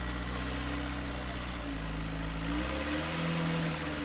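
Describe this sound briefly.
An off-road buggy's engine idles.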